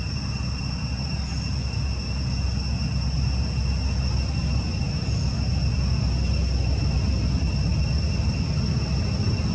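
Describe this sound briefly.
Insects droning.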